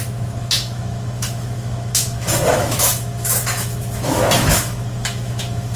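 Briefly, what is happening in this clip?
Kitchen handling noise: a refrigerator door and cupboards being opened and shut, with scattered clicks and knocks of jars and containers on the counter, over a steady low hum.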